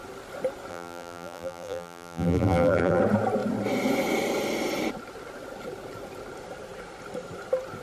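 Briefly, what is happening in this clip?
Scuba regulator breathing heard underwater: two loud bursts of bubbling exhaust bubbles.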